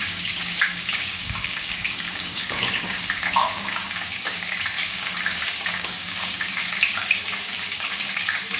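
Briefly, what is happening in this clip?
Potato chunks frying in hot oil in a kadai: a steady sizzle, with a few sharp clicks scattered through it.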